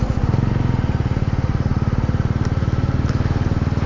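A TVS Ronin 225 motorcycle's single-cylinder engine running steadily as the bike cruises at low road speed, its firing pulses coming fast and even.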